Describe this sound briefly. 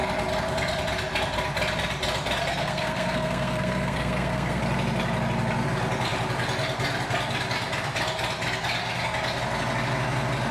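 2011 Harley-Davidson Street Glide's V-twin engine, fitted with aftermarket Rinehart exhaust pipes, being started.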